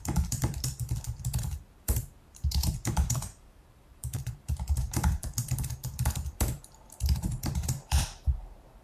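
Typing on a computer keyboard: quick runs of key clicks in a few bursts with short pauses between them, and one harder key press near the end.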